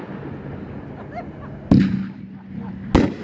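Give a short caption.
Winda "Pyro Candy" 500-gram fireworks cake firing its shots.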